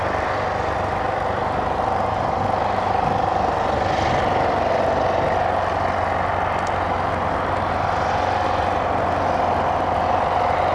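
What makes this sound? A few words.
airship engine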